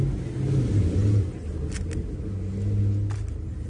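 A low, uneven rumble with a few faint sharp clicks, about two seconds in and again near three seconds in, as hands handle the plastic housing of the steam iron.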